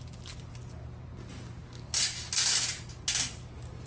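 A handful of loose metal screws clinking and rattling together in three short bursts, between about two and three and a half seconds in, over a faint steady low hum.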